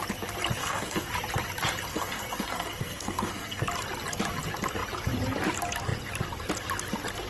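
Water trickling and splashing in a small bamboo-and-coconut-shell tabletop fountain, running steadily from spouts into the coconut shells and down into a ceramic basin. Many small splashes and drips sound over the flow.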